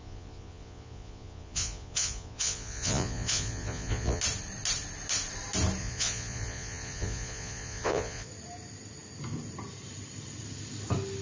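Gas hob's spark igniter clicking about a dozen times, roughly two and a half clicks a second, until the burner lights under the frying pan. After a knock, a faint steady sizzle of pancake batter frying in the hot pan.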